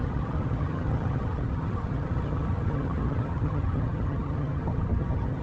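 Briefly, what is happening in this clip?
Low, steady rumble of tyre and road noise with engine drone, heard from inside a car cruising on the freeway at about 120 km/h.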